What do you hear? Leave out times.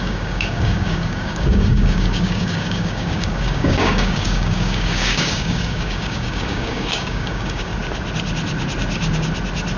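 Cloth rubbing against a laptop's metal heatsink and fan assembly, with scattered light clicks and clinks as the part is handled and turned, wiping old thermal paste off the contact plate.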